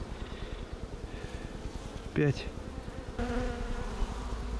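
Honeybees from a disturbed swarm buzzing around an open hive as frames are moved, with a steady close buzz in the second half as bees fly near the microphone. A brief loud sound about halfway through stands out above the buzzing.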